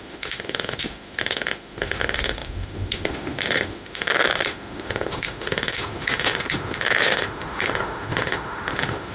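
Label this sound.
handling noise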